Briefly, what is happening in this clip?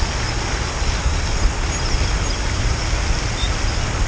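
Wind buffeting the camera microphone: a steady, constantly fluttering low rumble with a soft outdoor hiss above it.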